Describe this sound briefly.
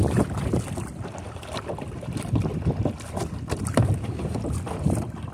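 Wind buffeting the microphone on a kayak, with water splashing and swishing as a double-bladed kayak paddle dips in on each stroke.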